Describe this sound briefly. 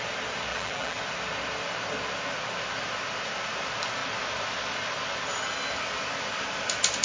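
Steady, even hiss of background noise.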